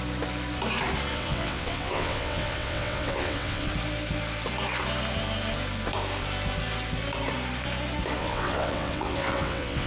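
Tempe gembus cubes with chillies stir-fried in a non-stick wok: steady sizzling, with a spatula scraping and knocking against the pan about once a second as the food is turned over.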